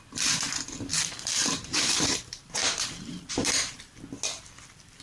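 A hand mixing cauliflower florets into a flour and chilli-powder coating in a steel bowl: a run of short, irregular squishing and scrunching strokes that stop about four and a half seconds in.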